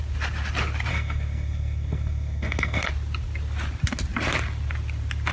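Dry leaf litter and twigs crunching and rustling underfoot in uneven steps, with a few sharper snaps, over a steady low rumble.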